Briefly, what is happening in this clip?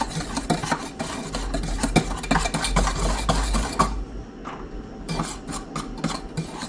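Wire whisk stirring flour and dry seasonings in a stainless steel bowl: fast, steady scraping and ticking of the wires against the metal.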